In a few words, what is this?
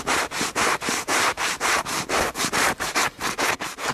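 hide scraper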